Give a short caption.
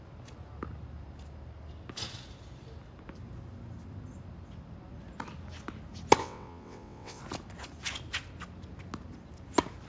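Irregular sharp clicks and knocks.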